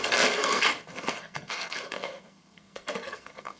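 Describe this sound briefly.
Latex modelling balloons (260s) rubbing and scraping against each other and the hands as a bubble is twisted and wrapped around a pinch twist.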